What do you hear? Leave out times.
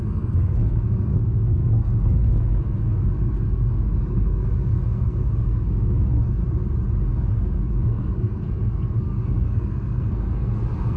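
Car driving in toll-road traffic, heard from inside the cabin: a steady low rumble of engine and tyres on the road.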